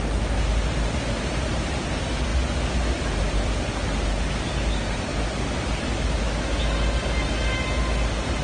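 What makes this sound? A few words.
ambient noise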